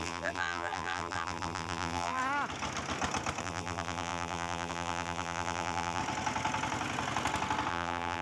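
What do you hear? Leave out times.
Single-cylinder diesel engine of a two-wheel power tiller running steadily as it hauls a trolley loaded with straw, with people's voices over it.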